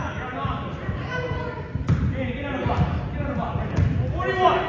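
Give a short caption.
Basketball bouncing on a hardwood gym floor during a youth game, with spectators' chatter echoing in the large hall.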